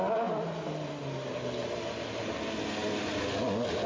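Honda HSV-010 GT race car's V8 engine revving up and down during a low-speed run. The pitch dips about half a second in, climbs steadily to a peak near the end, then drops sharply.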